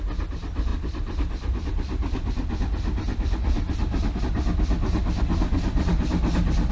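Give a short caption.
Steam locomotive hauling a goods train past.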